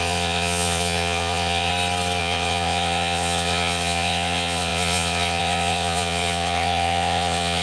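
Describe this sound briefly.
Backpack brush cutter engine running steadily while its blade cuts wet grass.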